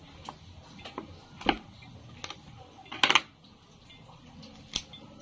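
Scattered small clicks and knocks of garlic cloves being peeled and handled by hand on a wooden cutting board, irregular and a second or so apart, with a louder short clatter about three seconds in.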